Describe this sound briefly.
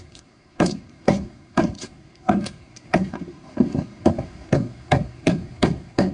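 A metal blade chopping into a thick wooden plank to cut a notch in its edge.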